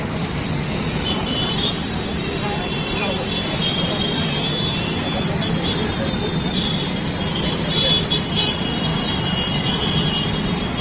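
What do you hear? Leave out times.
Busy street traffic, with scooters and motorcycles running past and a crowd talking all around.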